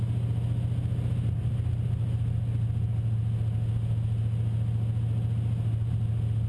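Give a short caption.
1999 Camaro Z28's V8 idling through long-tube headers and a Borla dual exhaust with an H-pipe, a loud, steady low exhaust note.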